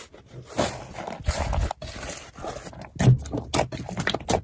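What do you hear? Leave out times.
Hands squeezing and kneading slime, giving a dense run of sharp sticky clicks and little popping crackles as air pockets burst.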